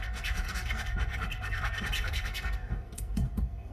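A coin scratching the coating off a paper scratch card in rapid back-and-forth strokes, which stop a little past halfway. A couple of light clicks follow near the end.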